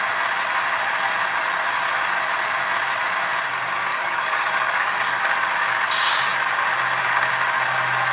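Model locomotive sound decoder (LokSound V4.0) playing a GE GEVO-12 diesel prime mover running steadily in notch 4, through the model's small onboard speaker, with the air compressor sound running. Two short hisses come about six seconds in and near the end.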